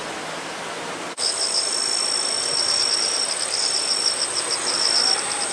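Insects trilling, high-pitched: one steady buzz and a second, pulsing chirp. They start abruptly about a second in, after faint hiss.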